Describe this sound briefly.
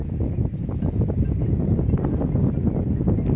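Wind buffeting the microphone: a steady low rumble that swells and fades, with scattered small knocks and clicks.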